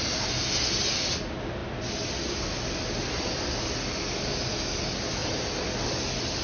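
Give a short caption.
Compressed air hissing from an air gun in two long blasts.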